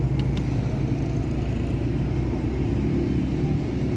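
A steady low mechanical hum with a background hiss, and two light metal clinks about half a second in, in keeping with a wire strainer knocking on the fryer.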